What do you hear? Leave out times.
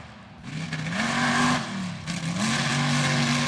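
Tube-chassis race buggy engines at full throttle on a mud course, the revs rising and falling as they drive.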